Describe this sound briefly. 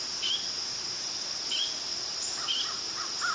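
Insects droning steadily at one high pitch.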